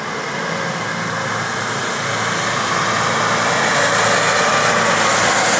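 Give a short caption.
A Mahindra Thar 4x4 driving through a shallow stream: its engine runs steadily while the tyres churn up splashing, rushing water.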